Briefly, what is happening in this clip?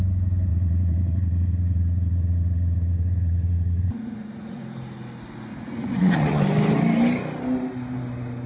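Dodge Charger R/T's 5.7-litre HEMI V8 through Flowmaster 40 mufflers with the resonators deleted.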